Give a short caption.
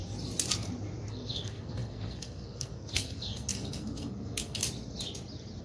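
Tent pole sections clicking and knocking together as the poles are unfolded and fitted, in irregular sharp clicks, with birds chirping now and then.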